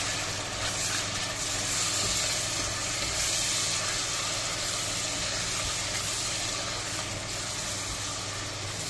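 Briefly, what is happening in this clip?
Raw mutton pieces sizzling in hot oil with fried onions in an aluminium pressure cooker, stirred with a silicone spatula as the meat sears.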